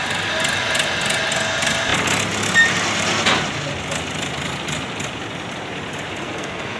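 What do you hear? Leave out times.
Mobile crane's engine running, with a steady hydraulic whine while it lowers a railway wheelset on chains.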